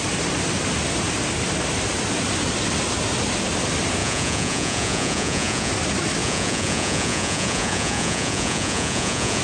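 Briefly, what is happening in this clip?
Waterfall cascading down steep rock slabs: a steady rush of falling water.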